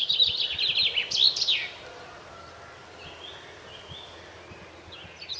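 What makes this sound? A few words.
songbird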